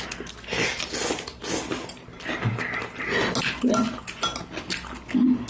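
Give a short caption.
Close-up eating sounds: mouth noises of chewing from a bowl, with scattered light clicks and clinks of dishes and cutlery.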